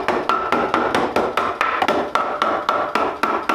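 A mallet tapping cedar boards to seat the glued joints of a stool in their dados, with quick, even knocks about four a second.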